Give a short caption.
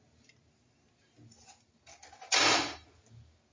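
A small hand spatula scraping and tapping on tile as it spreads non-sag epoxy over cracked stair tiles.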